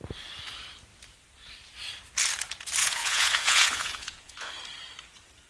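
Plastic crinkling and rustling, loudest for about a second and a half in the middle.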